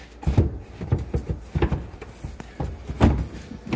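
A Polaris RZR seat being set back into place over the battery: irregular knocks and rattles, ending in one sharp clunk.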